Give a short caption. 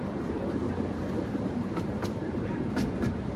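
12-inch gauge miniature railway train rolling along the track at a steady pace, heard from a carriage: an even rumble of wheels on rail with scattered sharp clicks.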